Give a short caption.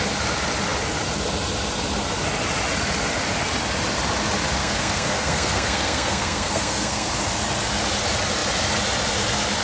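Murky wastewater from an open sewage ditch rushing and splashing down into a grated inlet shaft choked with rags and toilet paper. A steady rushing that grows louder throughout.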